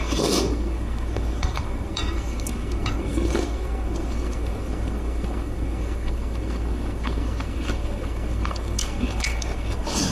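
Close-up chewing of bakso meatballs with crunchy bone bits. It is quiet mouth noise with scattered small crunches and clicks.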